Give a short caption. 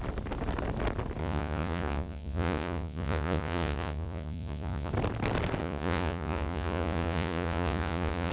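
DJI hexacopter's electric motors and propellers whirring in flight, heard from the GoPro mounted on it, with heavy wind buffeting on the microphone.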